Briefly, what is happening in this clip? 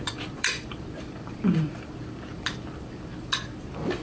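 A person eating enchiladas close to the microphone: chewing and lip smacks, with scattered sharp clicks of a metal utensil against a ceramic plate.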